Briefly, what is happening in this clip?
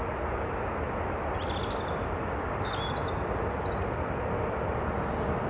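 Twin-engine jet airliner climbing out after takeoff.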